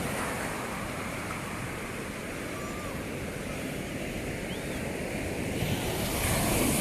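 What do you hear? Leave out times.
Ocean surf breaking and washing up a sandy beach, with wind buffeting the microphone.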